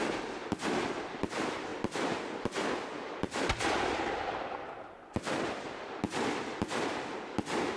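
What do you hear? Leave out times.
Fireworks display: a loud barrage of aerial firework bursts, many sharp bangs in quick succession.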